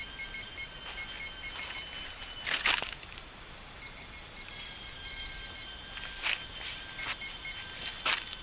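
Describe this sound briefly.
Orange handheld metal-detector pinpointer giving runs of quick, short, high beeps, signalling metal in the soil being dug. Between the runs come crunches and scrapes of hands digging through soil and dry leaves.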